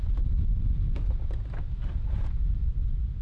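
Air from an electric fan buffeting the microphone: a loud, uneven low rumble that sets in a fraction of half a second in, with a few light clicks over it.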